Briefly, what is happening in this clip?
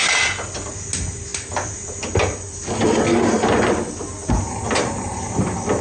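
Wooden paddle stirring and beating dhido, a thick flour porridge, in an aluminium pot, knocking and scraping against the pot's sides.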